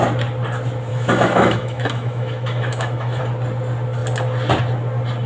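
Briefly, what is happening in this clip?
Scattered clicks from a computer mouse and keyboard being worked at a desk, a few single clicks and a short cluster.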